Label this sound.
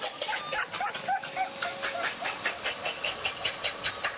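crowd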